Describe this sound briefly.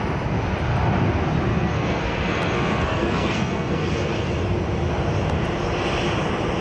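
Airbus A320-232's twin IAE V2527 turbofan engines at takeoff thrust, a loud steady rumble as the airliner rotates, lifts off and climbs away.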